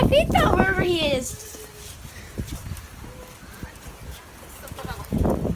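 A high-pitched voice calling out for about the first second and a half, then a quieter stretch with faint scuffs. Near the end comes a short, low rumble.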